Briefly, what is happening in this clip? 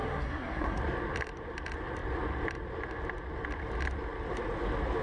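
Steady wind noise buffeting the camera microphone of a road bike riding at about 35–40 km/h, over a low rumble of tyres on asphalt.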